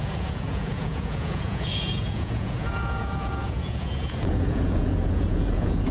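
Steady low rumble of road traffic, with a vehicle horn sounding once, for just under a second, about two and a half seconds in; the rumble gets louder about four seconds in.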